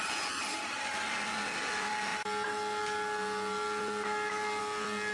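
Woodworking shop machinery's electric motor running with a steady hum, a second tone joining about two and a half seconds in.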